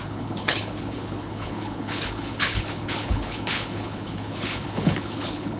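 A goldendoodle's hind paw sliding and scrabbling on a slippery hardwood floor: several faint, short scrapes and a couple of soft thumps, over a steady low hum.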